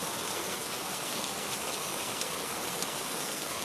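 Steady rainfall, an even hiss of rain that keeps up without change.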